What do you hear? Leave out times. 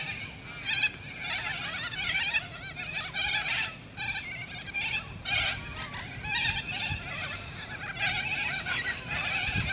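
A large flock of corellas screeching continuously, many harsh calls overlapping into a dense shrill din.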